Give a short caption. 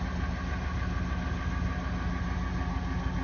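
A 2000 Ford 15-passenger van's engine idling steadily at an even, unchanging speed.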